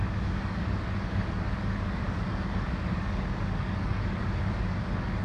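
1959 Chevrolet Corvette C1's 283 V8 running steadily while cruising at about 60 mph, with road noise, heard from the driver's seat.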